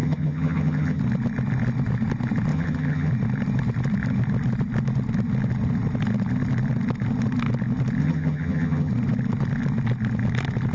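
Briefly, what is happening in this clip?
A vehicle running steadily: a constant low engine and road drone that holds the same pitch throughout, with no revving or gear changes.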